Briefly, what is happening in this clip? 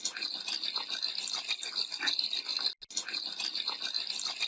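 Steady rushing hiss of running tap water, used as the white-noise source for a spirit-box session.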